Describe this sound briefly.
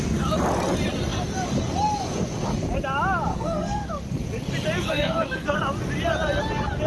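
Motorcycles running along a hill road: a steady engine drone with wind rushing over the microphone, and voices calling out over it in places.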